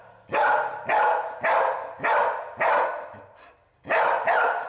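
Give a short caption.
Young red-nose pit bull barking over and over at a green iguana, the territorial barking of a guard dog at an intruder.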